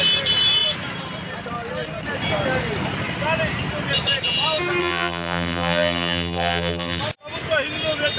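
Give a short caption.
Street protest sound: protesters' voices shouting slogans over traffic noise.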